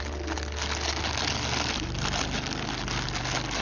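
Thin clear plastic wrapping crinkling and crackling as hands pull and handle it, with a low steady hum underneath.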